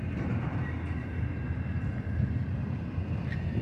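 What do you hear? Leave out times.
Double-stack intermodal well cars of a BNSF freight train rolling slowly past on the rails: a steady low rumble of steel wheels, with a few sharp clicks.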